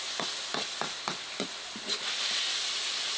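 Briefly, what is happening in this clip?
Beef slices and julienned ginger sizzling as they stir-fry in oil in a wok.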